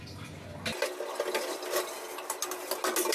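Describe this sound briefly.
Hand-washing stainless steel dishes: a squirt of dish soap, scrubbing.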